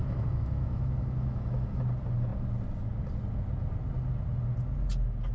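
Kenworth T880's Cummins diesel engine running with a steady low rumble, with a couple of light clicks about four and a half seconds in.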